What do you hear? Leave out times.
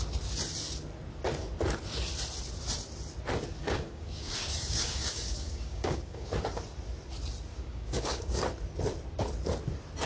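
A wooden stick poking and raking charcoal embers in a small steel brazier: irregular clicks, knocks and scrapes, some in quick clusters, with the coals clinking against one another.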